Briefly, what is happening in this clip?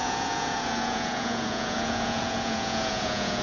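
ZMR 250 mini quadcopter's four brushless motors and propellers whining, heard from the onboard camera, with wind noise on the microphone.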